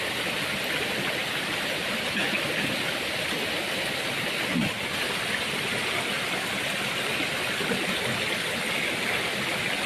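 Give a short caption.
Small rocky mountain stream running steadily, a constant rushing of water over stones.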